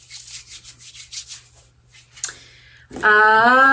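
Hands rubbing lotion together, a soft repeated swishing, with a light tap about halfway through. About three seconds in, a woman's voice hums one long note that rises slightly and then holds.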